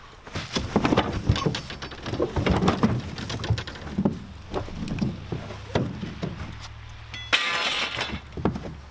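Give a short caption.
Scrap metal being thrown out of a pickup truck bed onto a scrap pile: repeated, irregular clanging and crashing of metal pieces, with a couple of short pauses.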